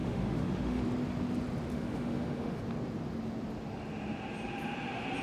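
Subway train passing, a steady rumble of wheels on rails, with a high wheel squeal joining about three and a half seconds in.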